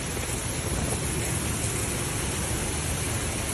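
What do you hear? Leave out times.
Heavy rain pouring steadily.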